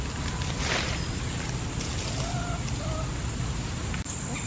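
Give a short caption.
Backyard chickens foraging in dry leaf litter.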